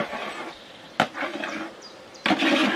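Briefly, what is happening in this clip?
Outdoor ambience with a quick run of high bird chirps.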